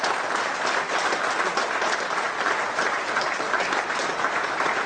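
Audience applauding, a dense and steady patter of many hands clapping.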